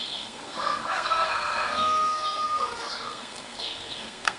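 A rooster crowing once, a call of about two seconds that ends on a held note, with small birds chirping throughout and a light click near the end.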